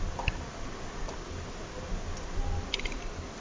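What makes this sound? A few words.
computer mouse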